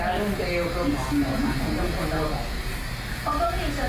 Beitou - In the barber shop
In the barber shop, Sony PCM D50 + Soundman OKM II
Beitou District, Taipei City, Taiwan, 31 July